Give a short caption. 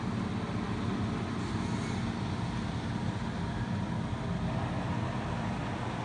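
Steady low background rumble of room noise.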